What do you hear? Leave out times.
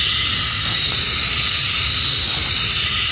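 Liquefied gas hissing steadily out of a gas torch's nozzle into a steel dry cylinder liner, chilling the liner so it can be press-fitted into the engine block.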